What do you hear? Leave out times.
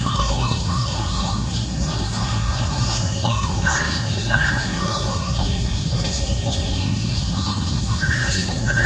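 Birds singing.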